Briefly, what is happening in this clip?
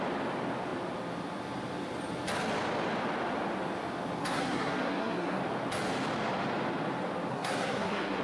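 Hydraulic open-die forging hammer striking a red-hot forging on the anvil.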